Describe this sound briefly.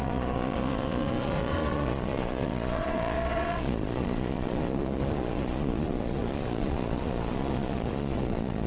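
Suzuki GSX-R 600 inline-four sport bike engine accelerating hard from a stop.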